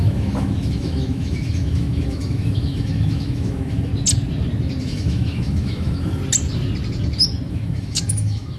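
Sunbird (kolibri ninja) chirping: short, sharp, high chirps, a few spaced out and then several in quick succession near the end. A steady low background rumble runs underneath, and it all fades out at the very end.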